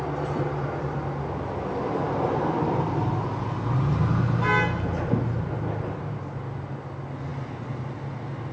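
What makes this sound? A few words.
car horn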